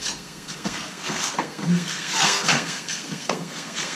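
Irregular scuffs and rustles of people moving and rolling on foam floor mats, with clothing brushing against the mat.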